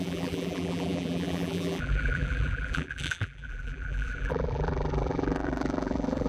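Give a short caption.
Military tanks driving, their engines running with a steady low hum.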